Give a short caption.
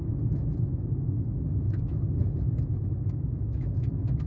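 Car driving on a paved road, heard from inside the cabin: a steady low rumble of engine and tyre noise.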